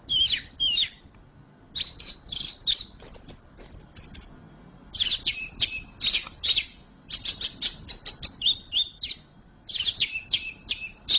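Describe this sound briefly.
Caged cucak ijo (greater green leafbird) singing in full 'gacor' form.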